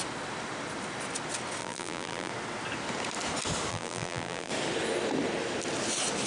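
Footsteps on coarse, granular snow: scattered light crunches and clicks, thickest in the middle of the stretch and again near the end.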